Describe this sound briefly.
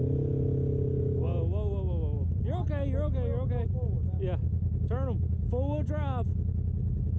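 Side-by-side UTV engine running on a rock ledge.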